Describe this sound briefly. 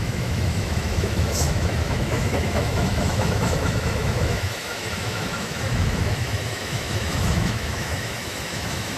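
New Jersey Transit double-deck commuter train passing close by, wheels rumbling and clattering over the rails.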